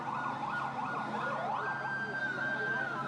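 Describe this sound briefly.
Several fire engine sirens wailing at once, each rising and falling in slow overlapping sweeps.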